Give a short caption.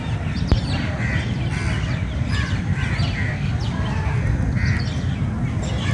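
Many short bird calls over a low steady rumble.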